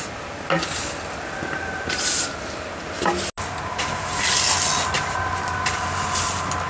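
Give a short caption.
Eggs sizzling in a frying pan over hot embers, with a metal spoon scraping in the pan.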